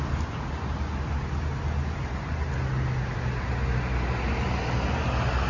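Street traffic: a steady low rumble of passing cars and scooters, growing a little louder near the end.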